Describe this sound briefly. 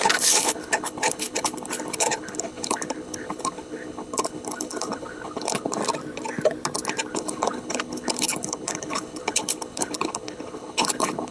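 LEGO bricks clicking and tapping as they are pressed onto a baseplate and handled on a tabletop.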